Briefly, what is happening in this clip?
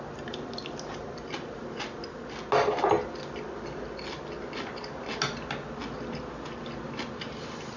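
A small porcelain dish and wooden chopsticks set down on a table.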